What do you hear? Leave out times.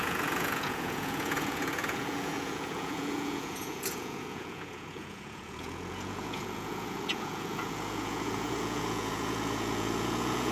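JCB backhoe loader's diesel engine running under working load, revving up and down as the front bucket digs and lifts sand.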